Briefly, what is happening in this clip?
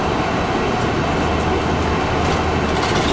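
Inside a 2002 MCI D4000 coach under way: its Detroit Diesel Series 60 engine running with steady road and tyre noise in the cabin.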